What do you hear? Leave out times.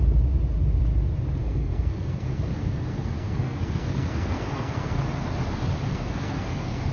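Vehicle driving on a wet dirt road in rain, heard from inside the cabin.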